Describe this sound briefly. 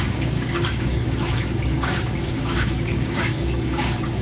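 1976 Hoover 620 top-loading washing machine filling: water pours and splashes into the tub with a steady hiss, over a steady low hum from the machine.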